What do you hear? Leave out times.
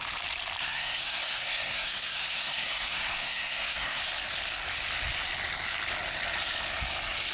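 Pork roast sizzling as it sears in a cast-iron Dutch oven over a campfire: a steady frying hiss, with a couple of sharp pops.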